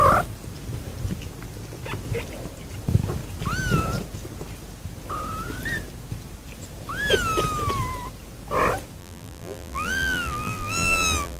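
Three-week-old kittens mewing: several thin, high cries, some rising and some falling, one drawn out for about a second. Short noisy bursts near the start and near the end are the loudest sounds.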